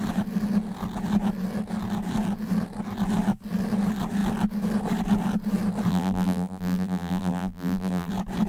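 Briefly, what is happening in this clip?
Natural fingernails scratching fast and hard on a foam microphone windscreen: a dense, unbroken rough scratching with a strong deep rumble.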